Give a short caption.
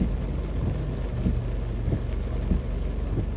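Heavy rain drumming on a car's roof and windshield, heard from inside the cabin as a dense patter of sharp drop hits over a low steady rumble.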